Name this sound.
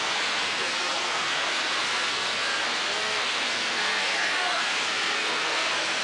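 CB radio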